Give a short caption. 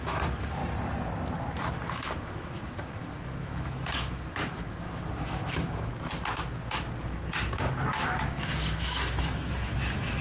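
Small hand tools and plastic parts of a Huawei S10 clicking, tapping and scraping as the phone is taken apart for a battery replacement.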